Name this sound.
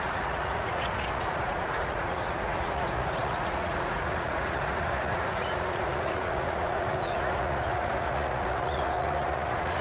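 bird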